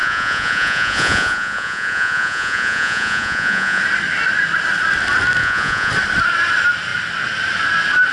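Longline fishing boat under way: a steady mechanical whine over the rush of the wake water, with a single knock about a second in.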